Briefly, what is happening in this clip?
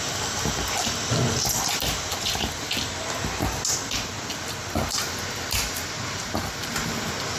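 Pork skin being pricked over and over with a sharp tool, giving irregular light taps and clicks at an uneven pace.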